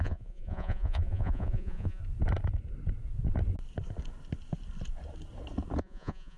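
Irregular footsteps on a sandy dirt trail and brush rustling against the body, over a low rumble of wind on the microphone. The rumble is louder in the first half.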